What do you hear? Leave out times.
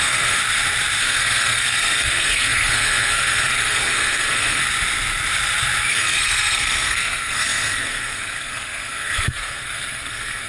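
Skis hissing and scraping over snow, with wind rushing on the camera's microphone.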